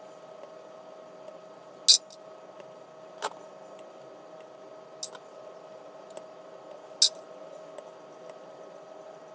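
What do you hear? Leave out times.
Side cutters snipping model-kit parts off a plastic sprue: sharp, single clicks at irregular intervals, about a dozen in all, over a steady hum.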